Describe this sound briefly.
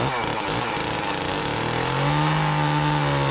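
Gas chainsaw running flat out and cutting into a hickory handle blank.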